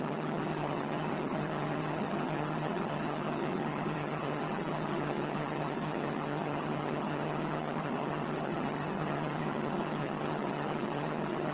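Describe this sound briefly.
Steady roar of airflow and engines inside an airplane cabin in flight, even and unchanging throughout.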